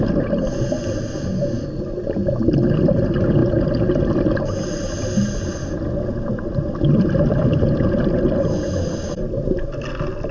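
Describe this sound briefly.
Scuba diver breathing through a regulator underwater.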